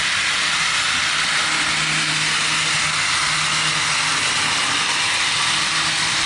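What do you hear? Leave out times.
H0-scale Jouef model of an SNCF 150 X steam locomotive running on DC, its small electric motor whirring steadily and its wheels rolling on the track as it pulls the coaches.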